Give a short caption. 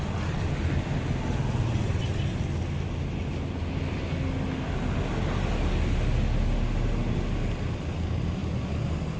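Steady low engine drone of road rollers compacting fresh asphalt, mixed with passing road traffic and motorcycles.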